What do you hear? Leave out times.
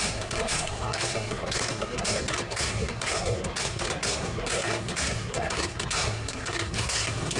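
Antique hit-and-miss stationary engines with heavy flywheels running, a quick, continuous string of sharp firing pops and knocks, with voices in the background.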